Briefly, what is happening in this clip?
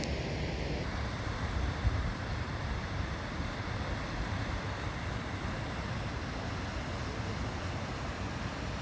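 Steady rushing of water in a rocky canyon.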